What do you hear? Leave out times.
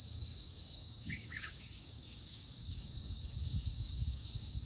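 Steady high-pitched insect chorus ringing without a break.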